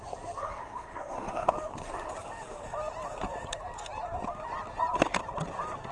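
Snow goose calls: many short, high yelping honks overlapping in a continuous chorus. A few sharp clicks and knocks of handled gear sound over it, the loudest about four and a half seconds in.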